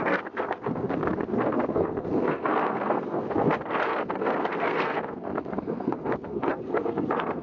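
Wind buffeting the microphone, a loud gusting noise that rises and falls, with scattered short clicks and knocks through it.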